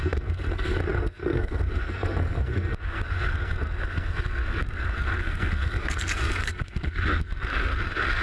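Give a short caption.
A telemark ski sliding over snow, heard from a camera mounted on the ski itself: a steady rushing hiss and scrape with a deep rumble of wind and vibration.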